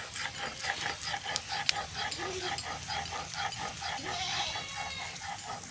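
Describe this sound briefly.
An animal calling.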